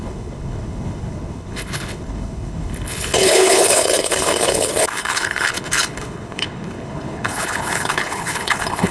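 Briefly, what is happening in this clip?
Dried popcorn kernels poured from a metal cup into a stainless steel pan: a loud rushing rattle of kernels hitting the metal.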